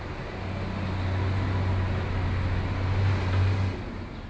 Dongcheng Rd., Dongshan Township - Under the railway track
Under the railway track, Traffic Sound, Birdsong sound, Trains traveling through, Hot weather
Yilan County, Taiwan, July 2014